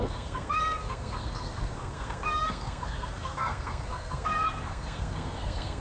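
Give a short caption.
Chickens clucking, with short calls repeating throughout.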